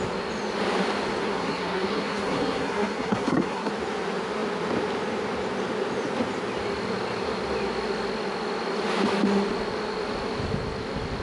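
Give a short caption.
Honeybees from an opened hive buzzing in a steady hum, with three sharp knocks of a metal hive tool against the wooden frames as they are worked.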